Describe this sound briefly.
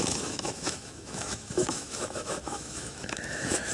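Newspaper and tissue packing paper crinkling and rustling as hands move it around in a cardboard box, with many irregular small crackles.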